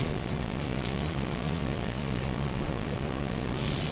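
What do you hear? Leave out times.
1911 marine triple-expansion steam engine running steadily, a dense, unbroken mechanical noise over a low rumble.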